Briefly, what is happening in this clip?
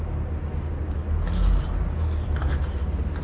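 Close-miked chewing of soft chocolate cake, with small wet mouth clicks and a metal spoon scraping in a paper cup, over a steady low hum.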